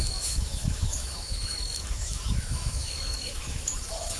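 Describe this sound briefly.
Outdoor lakeside ambience with a low rumble and bumps on the microphone.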